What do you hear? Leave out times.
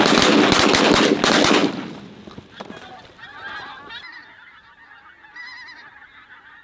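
A large flock of pink-footed geese calling overhead, a continuous chorus of high honks.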